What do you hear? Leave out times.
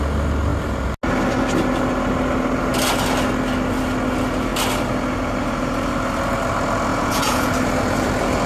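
Heavy scrap-processing machinery running steadily: the diesel engine and hydraulics of an Al-Jon 580 car logger (portable scrap metal baler) and its grapple as scrap cars are loaded.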